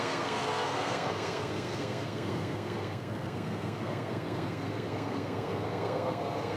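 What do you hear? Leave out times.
Dirt late model race cars' V8 engines running hard around a dirt oval, the engine note falling and rising again as cars sweep past, several times over.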